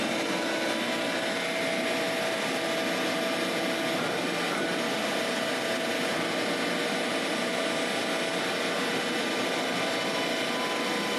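Four-roll plate bending machine running with no plate in it: a steady mechanical hum with a few faint steady whining tones, even throughout.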